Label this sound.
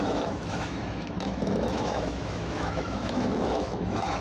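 stirring spoon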